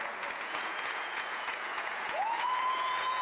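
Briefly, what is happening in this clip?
Concert audience applauding steadily.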